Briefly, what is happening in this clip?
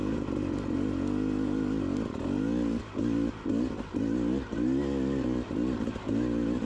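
Dirt bike engine running under throttle on a trail, its pitch rising and falling as the rider opens and closes the throttle.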